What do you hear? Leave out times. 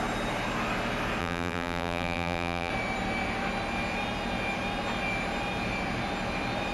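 Steady drone of engines running in stalled street traffic, with a high, even whine over it.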